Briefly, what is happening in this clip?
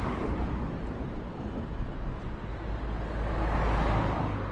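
Road traffic on a main road: cars passing one after another, each swelling and fading.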